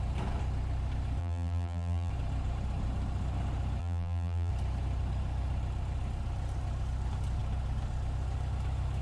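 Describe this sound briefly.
Cessna 152's four-cylinder Lycoming engine running steadily.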